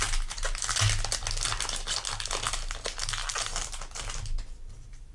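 Foil wrapper of a Magic: The Gathering set booster pack crinkling as it is torn open by hand, loudest about half a second in and dying away near the end.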